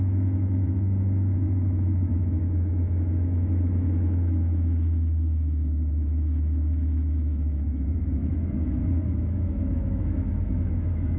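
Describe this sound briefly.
2012 Peugeot Boxer van driving, its engine and road noise making a steady low rumble.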